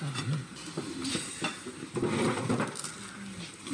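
Cutlery and crockery clinking at a dinner table, with short scattered clinks and low, indistinct voices underneath.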